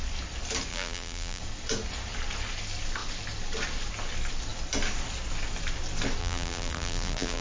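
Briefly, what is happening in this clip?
Batter-coated water spinach deep-frying in palm oil, with a steady sizzle, while a wire spider strainer is worked through the strands to loosen them.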